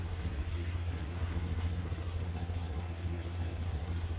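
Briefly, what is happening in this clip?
Steady low rumble and noise of a large open construction site, with heavy machinery present.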